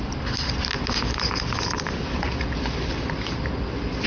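Handling noise: a dense run of light crackles and ticks about a half to one and a half seconds in, over a steady low room hum.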